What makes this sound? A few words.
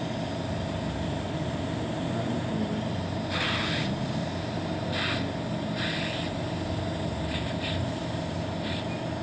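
machine hum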